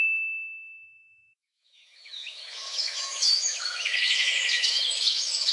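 A single ding: one sharp strike that rings on one high pitch and fades away over about a second and a half. About two seconds in, a chorus of birds starts chirping and singing, many overlapping calls and trills.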